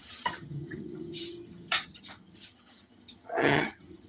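Plates and bowls being moved around on a table: a sliding, scraping sound about half a second in, and a louder dull bump near the end as a dish is set down.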